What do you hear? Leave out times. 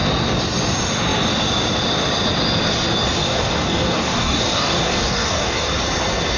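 Double-stack intermodal container train rolling through a curve, its steel wheels squealing against the rails: several high, thin squeal tones come and go over the steady rumble and clatter of the passing cars.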